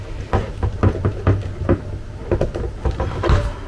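Small clicks and taps of AA batteries and a plastic battery holder being handled while fitting them into an RC transmitter, with one louder knock about three and a half seconds in.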